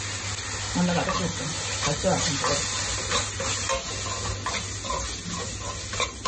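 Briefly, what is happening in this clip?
Onions and tomatoes frying in oil in a stainless steel kadai, sizzling while spice powder is stirred in with a steel ladle that scrapes against the pan.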